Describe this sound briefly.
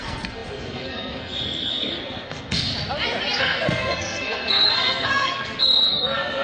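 Volleyball rally in a gymnasium: sharp ball hits.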